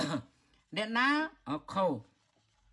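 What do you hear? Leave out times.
Speech: a man talking.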